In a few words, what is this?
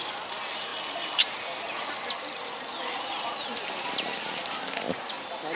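goat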